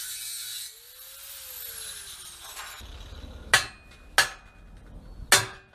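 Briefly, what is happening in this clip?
Angle grinder cutting through the steel of a Chevy C10 front crossmember, a steady hiss.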